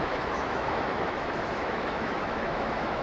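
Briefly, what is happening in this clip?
Flowing river water rushing steadily, from a tributary meeting the Ishikari River.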